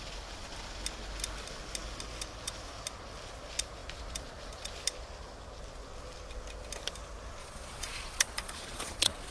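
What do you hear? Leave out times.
Bicycle being ridden over uneven ground: irregular sharp clicks and light rattling over a steady low rumble of wind on the microphone.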